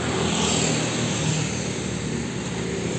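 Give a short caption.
Street traffic: a steady hum of motor vehicle engines.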